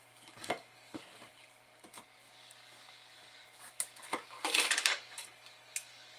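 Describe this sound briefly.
Scattered sharp clicks and light knocks of metal parts and a tube radio chassis being handled on a wooden bench.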